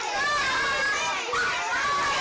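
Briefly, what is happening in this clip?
Many young children's voices shouting together, loud and overlapping.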